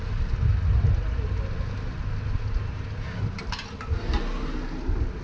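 Automatic drilling and chamfering machine running, with a steady low machine hum under a hiss of spraying coolant. A few short sharp hisses or clicks come about four seconds in.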